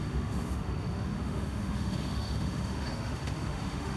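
Steady low rumble of road traffic, with a few faint short high chirps about halfway through.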